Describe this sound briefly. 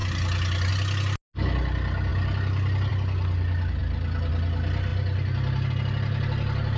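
Outrigger boat's inboard engine running steadily under way, with storm wind and spray rushing over the microphone.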